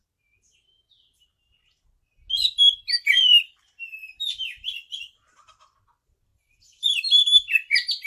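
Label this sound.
thrush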